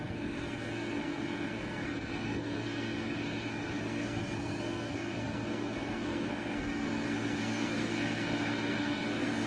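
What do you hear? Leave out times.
Scania 360 log truck's diesel engine running steadily as the fully loaded truck approaches, growing gradually louder as it nears.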